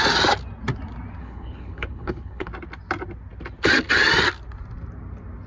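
Milwaukee cordless driver with a T10 bit spinning out the screws on the back of a truck instrument cluster: two short bursts, one at the start and one about three and a half seconds in. Light clicks from the plastic housing and screws come in between.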